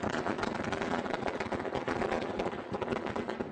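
Firecrackers going off on the ground, a rapid, irregular run of many small crackling pops.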